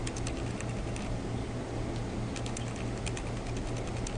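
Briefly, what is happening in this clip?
Typing on a computer keyboard: short irregular bursts of light clicks over a steady low hum.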